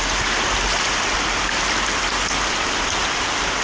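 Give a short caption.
Fast river current flowing past the bank, a steady rush of water.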